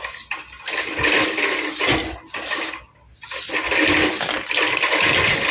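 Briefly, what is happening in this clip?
A short-handled broom with soft blue bristles swishing over a rough concrete floor in uneven runs of strokes, with short pauses between them.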